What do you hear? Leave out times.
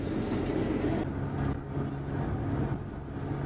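Steady engine hum and road rumble heard from inside a moving passenger minibus.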